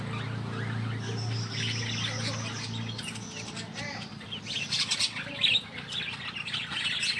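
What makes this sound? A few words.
chicks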